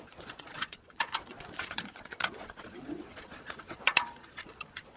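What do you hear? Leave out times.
Scattered clicks and light metallic knocks as an old bicycle's front wheel is handled and lifted out of its fork.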